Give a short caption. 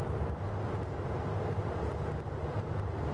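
Steady low road rumble of a minivan travelling at highway speed, heard from inside the cabin: tyre and engine noise.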